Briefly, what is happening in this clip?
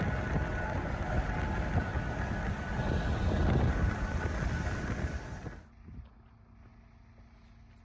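Loud, steady road and wind noise of a moving truck.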